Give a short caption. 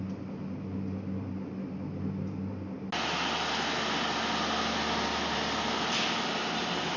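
Screw press of an animal-rendering plant running as a steady low hum with a few light clicks.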